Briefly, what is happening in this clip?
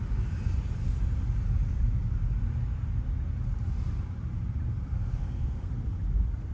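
Low road and engine rumble inside the cabin of a moving car.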